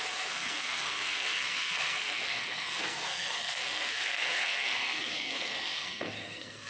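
Vermicelli sizzling in a nonstick pan while it is stirred with a wooden spatula. It makes a steady hiss that eases off about five and a half seconds in.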